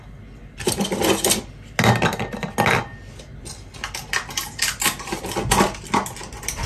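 Hard dried lentil dumplings (bori) dropped one by one into a ceramic bowl, each landing with a short knock, followed by a run of lighter clicks and taps.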